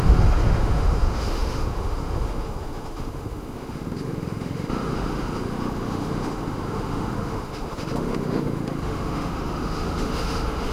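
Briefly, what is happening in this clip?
Motorcycle engine running under way, with wind rushing over the rider's camera microphone.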